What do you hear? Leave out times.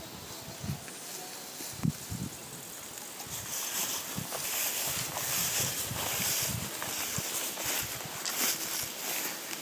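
A compound bow shot from the PSE Dream Season Decree.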